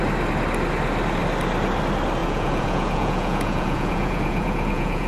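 Pickup truck engine idling steadily, heard from inside the cab.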